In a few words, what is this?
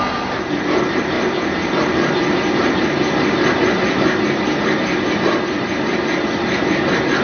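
lathe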